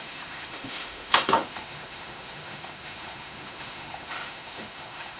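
Rustling and clatter of test equipment and leads being handled and set down, with two sharp clacks about a second in, over a steady hiss.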